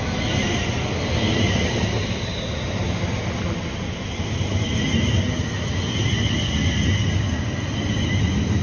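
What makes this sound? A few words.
train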